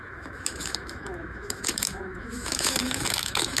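Clear plastic packaging crinkling as it is handled: a couple of faint clicks at first, then a dense run of crackles in the last second or so.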